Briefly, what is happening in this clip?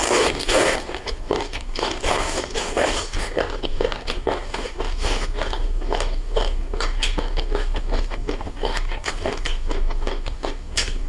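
Chicken feet being bitten and chewed, a steady run of small crunches and clicks, busier in a few stretches.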